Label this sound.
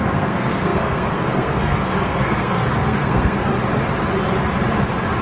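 background noise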